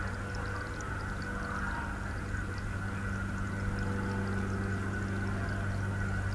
Stolbergallee, Paderborn, Deutschland - Unter Wasser am Rothebach
where
you are not supposed
to go
but unter
the most beautiful play of
water and light
a bridge
between
pleasure and pleasure
even the dogs
won't notice you